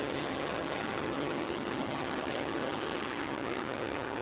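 Jet noise of a Eurofighter Typhoon's twin turbofan engines as the fighter flies past low on landing approach, loud and slowly fading as it moves away, its high hiss dying out near the end.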